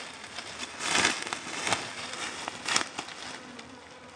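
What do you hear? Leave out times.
Insects buzzing in the forest.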